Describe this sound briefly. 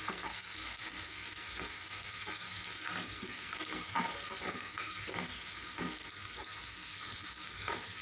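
Chopped small onions (shallots) and curry leaves sizzling steadily in hot groundnut oil in a kadai, with the scrape and tap of a wooden spatula stirring them now and then.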